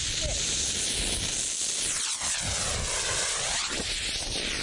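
Homemade rocket motor burning with a loud, steady rushing hiss of exhaust; from about two seconds in the hiss swooshes up and down as the rocket leaves its stand. The exhaust is pouring out through a large hole in the casing, which was not airtight.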